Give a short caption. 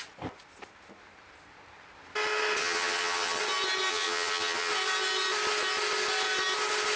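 Woodworking sounds: a few knocks and scrapes.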